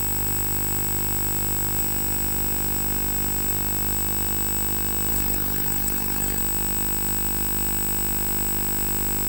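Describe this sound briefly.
A steady, unchanging drone of several held tones.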